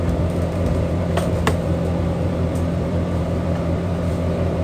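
Steady electric hum of an industrial sewing machine's motor running idle, with two light clicks about one and a half seconds in as the fabric is handled at the presser foot.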